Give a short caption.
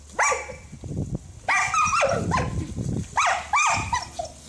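Kelpie barking and yelping in play while biting at a spraying lawn sprinkler.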